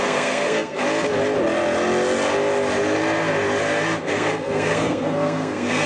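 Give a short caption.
Lifted Chevy Silverado mud truck's engine revving hard as it churns through a mud pit on big tractor-tread tires, its pitch repeatedly dropping and climbing again as the throttle is lifted and reapplied. Frequent short, sharp cracks run through it.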